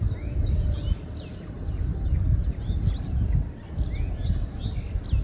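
Plum-headed parakeets calling: short, high, rising chirps repeated about twice a second, over a low rumbling background noise.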